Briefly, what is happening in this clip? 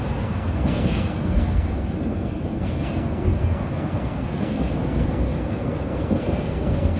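Tram running along its track, heard from inside the passenger car.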